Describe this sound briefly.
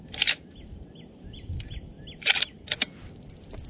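Wind buffeting the microphone with birds calling over it.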